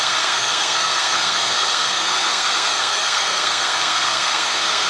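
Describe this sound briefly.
Cordless battery drill boring into a metal mounting bracket. A few knocks and clicks of handling come first.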